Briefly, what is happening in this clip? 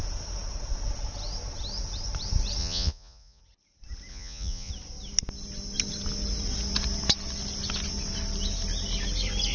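Outdoor ambience of a steady, high insect drone with scattered bird chirps, a low rumble underneath and occasional sharp clicks.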